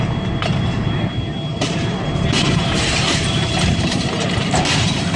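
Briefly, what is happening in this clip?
Structure fire scene: fire-truck engines run as a steady low rumble under onlookers' voices.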